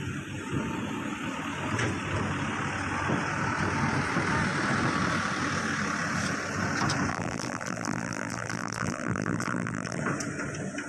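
Diesel dump truck driving past close by on a rough dirt track, its engine running steadily. Its body gives short clanks and rattles over the ruts from about halfway in.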